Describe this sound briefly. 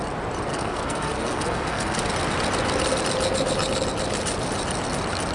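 Foley rolling sound of a glass ball on rough stone paving.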